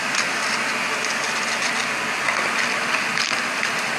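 Soft clicks and crackles of someone eating a wrapped piece of candy, over a steady faint hiss, with a small cluster of crackles about three and a half seconds in.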